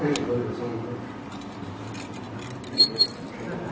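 Two sharp, short clinks about three seconds in, a quarter second apart, with a brief high ring: small hard parts knocking together as components are handled on a circuit board. Faint voices murmur in the background.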